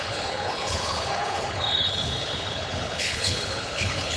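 Basketball game in a large echoing indoor hall: a ball bouncing on the hardwood court, two brief high sneaker squeaks, and a steady background of crowd voices.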